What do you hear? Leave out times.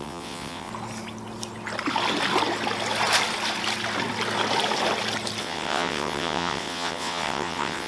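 Lake water splashing and lapping as a canoe is pushed off a sandy beach with a paddle and paddled away, with a few louder splashes along the way. A steady low hum runs underneath.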